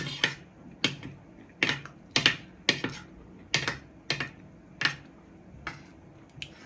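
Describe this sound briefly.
Close-up mouth sounds of a person eating chicken biryani: soft chewing.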